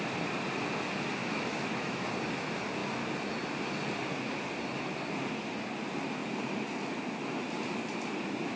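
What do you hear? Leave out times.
Electric commuter train crossing a steel girder railway bridge.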